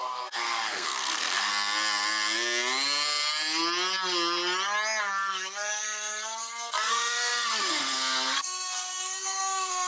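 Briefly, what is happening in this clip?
Rotary tool (WEN) with a plastic cut-off wheel cutting through a hard plastic armrest lid. The motor's whine rises and falls in pitch as the wheel bites into the plastic and frees up again.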